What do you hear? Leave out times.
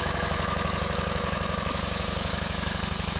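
Briggs & Stratton Model Q single-cylinder engine running steadily at raised throttle, driving a 1928 Lindsay portable air compressor that is pumping air with its unloader valve closed.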